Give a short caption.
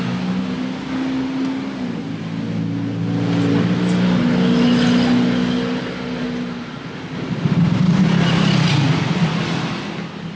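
Road traffic.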